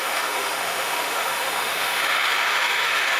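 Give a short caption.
Bernzomatic gas blowtorch burning with a steady hiss, heating a copper pipe joint for silver soldering.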